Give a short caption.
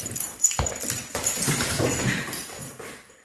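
Cairn Terrier puppy playing with a plastic ball on a hardwood floor: irregular knocks and clatter of the ball and the dog's paws and claws on the boards, with short dog vocal sounds now and then.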